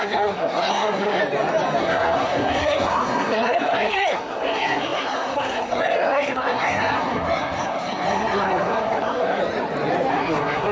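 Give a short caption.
A large crowd of many people talking and calling at once, a dense, continuous babble of overlapping voices.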